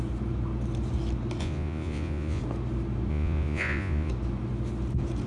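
A plastic ketchup bottle's flip-top cap snapping open with one sharp click, then a single dull thump about a second and a half later, over a steady low hum.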